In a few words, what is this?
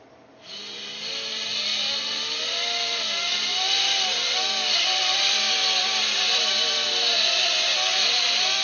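drone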